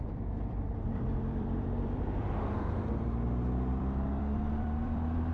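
Benelli TRK 502X's parallel-twin engine running at road speed under wind rush. The engine note climbs steadily from about a second in as the bike accelerates.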